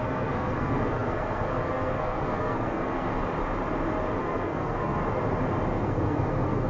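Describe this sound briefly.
Jet engines of a JAL Airbus A350-900 airliner, Rolls-Royce Trent XWB turbofans, making a steady, even roar with a faint underlying hum.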